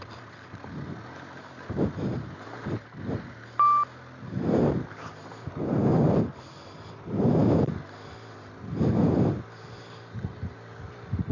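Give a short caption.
Benelli TRK 502X's parallel-twin engine running at low speed on a rough gravel climb.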